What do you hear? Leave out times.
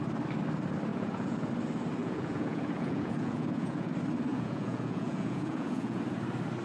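A steady low mechanical rumble that runs evenly without distinct knocks or strokes.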